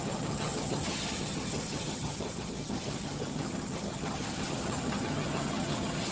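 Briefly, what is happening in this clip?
Steam tram running along street track.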